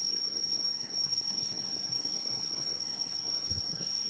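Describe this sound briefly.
Steady, high-pitched drone of insects: one unbroken shrill tone that holds level throughout.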